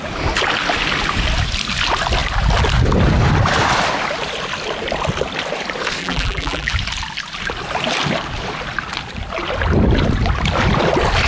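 Water splashing and sloshing around a small fishing boat while a net is hauled in, with wind on the microphone; the noise swells twice, with scattered light knocks and ticks.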